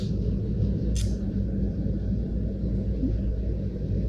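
Steady low engine and road rumble of a motor vehicle, heard while riding in it, with two short hisses in the first second or so.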